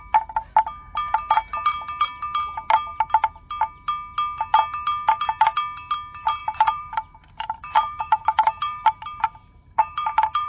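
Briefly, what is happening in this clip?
Small metal bell on a water buffalo's neck, clanking and ringing at an uneven rate as the animal moves, with a few brief pauses.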